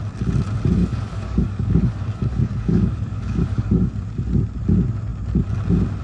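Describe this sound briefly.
Hurricane squall wind and rain buffeting a stationary car, heard from inside the cabin as a loud, fluttering low rumble.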